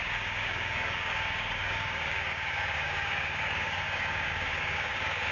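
Engine of a small outrigger fishing boat running steadily under way, over a constant rushing hiss of water wash.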